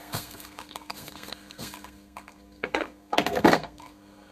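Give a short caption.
Sharp plastic clicks and clattering from handling the E-Babetta scooter's front storage box and its keyed lid lock.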